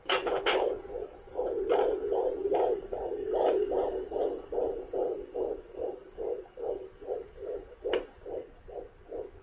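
Home fetal doppler picking up an 18-week fetus's heartbeat: a fast, even pulse of between two and three beats a second that starts about one and a half seconds in. Two sharp knocks come just before it, and another near the end.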